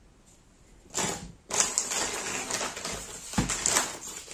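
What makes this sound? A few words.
plastic bag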